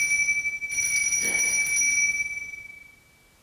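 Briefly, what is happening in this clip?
Altar bells (Sanctus bells) rung in three shakes, marking the elevation of the chalice at the consecration.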